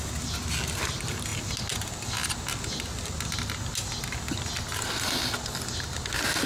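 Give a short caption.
Sharp plastic clicks and light rattling as a power window switch panel's wiring connector is pressed and worked loose by hand. There are four clicks.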